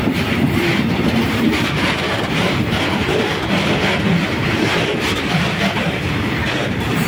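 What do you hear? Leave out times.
A freight train of Eanos open wagons rolling past at close range: a steady loud rumble of wheels on rail, with irregular clicks as the wheels cross rail joints.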